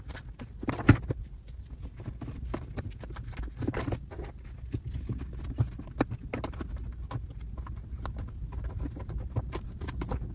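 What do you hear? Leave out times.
Photocards and clear plastic sleeves being handled and slid into a binder's plastic pocket pages: irregular light taps, clicks and crinkles of plastic.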